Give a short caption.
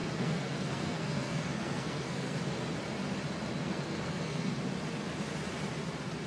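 Steady drone inside a moving vehicle on a wet road: engine hum with tyre and road noise, even in level.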